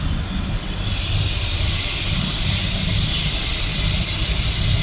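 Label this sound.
background noise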